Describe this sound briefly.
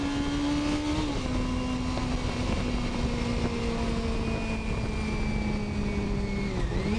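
Honda CBR400RR (NC23) inline-four motorcycle engine heard through a helmet camera's microphone.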